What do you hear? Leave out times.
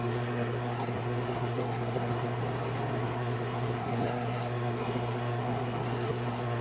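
Kitchen room tone: a steady low hum with an even hiss over it, and a few faint soft ticks.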